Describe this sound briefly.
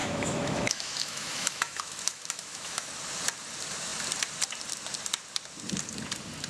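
Rain and small hail hitting the window glass and stone ledge.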